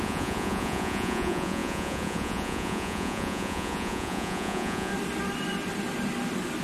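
Madrid Metro Serie 3400 electric train running slowly along the platform: a steady rumble of wheels on rail with a motor whine that falls in pitch over the first few seconds as the train slows.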